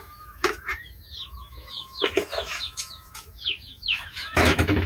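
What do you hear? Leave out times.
Cooking sounds at a pot of boiling beef broth over a wood fire: chopped vegetables tipped into the water and a plastic bowl and ladle knocking against the aluminium pot. Scattered knocks and clatters.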